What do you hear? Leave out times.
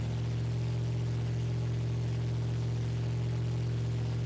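Hot rod's big-block Chevy V8 with open headers running at a steady fast idle while it warms up from a cold start.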